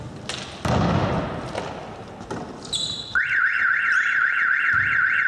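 A ball thud just under a second in, a short high whistle at about three seconds, then a loud siren-like warbling tone that rises and falls about four to five times a second.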